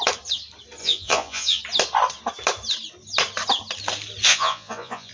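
Sharp clicks and knocks about once every 0.7 seconds as a knife scrapes and cuts a tilapia on a stone slab, with chickens clucking close by.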